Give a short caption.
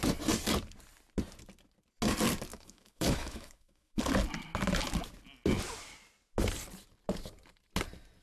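A pocket knife slitting the packing tape and cardboard flaps of a shipping box.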